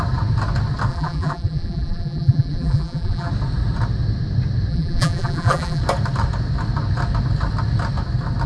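Battery-powered pop-up cat toy running: a steady low motor drone with runs of rapid mechanical clicking as its bird-tipped wand moves between the holes, and one sharper knock a little past the middle.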